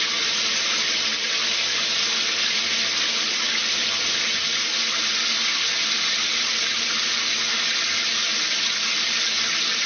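Handheld shower head running full, its water jets spraying and splashing down into the shower as a steady, unbroken hiss.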